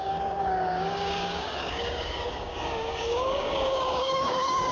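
Pro Boat Blackjack 42 RC catamaran's brushless electric motor and drive running at high speed, a steady high-pitched whine over water hiss. The pitch rises and holds about three seconds in. The hull is lifting and starting to tail-walk at this speed.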